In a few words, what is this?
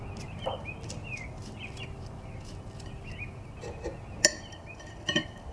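birds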